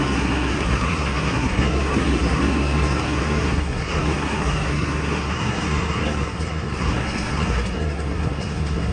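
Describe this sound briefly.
KSRTC Minnal bus driving on the road: a steady low engine drone with road and tyre noise.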